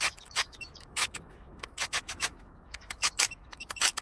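Irregular sharp metallic clicks and clinks of hand tools and parts as exhaust brake components are fitted to the engine's valvetrain, a dozen or more in quick, uneven succession.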